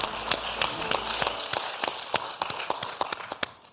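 Applause from a few people clapping by hand, the claps thinning out and stopping shortly before the end.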